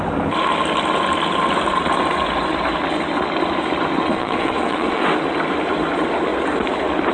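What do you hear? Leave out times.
Water running steadily in a small electric fountain with a pump, its light glowing in the basin.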